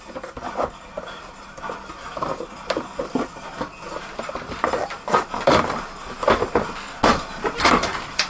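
Plastic motor cover of a small air compressor being handled and fitted back into place: scattered plastic clicks and knocks that grow busier in the second half, with the two sharpest knocks near the end.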